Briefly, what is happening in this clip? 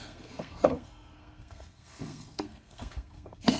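A plastic cup knocking and rubbing against the glass of an aquarium, with handling noises.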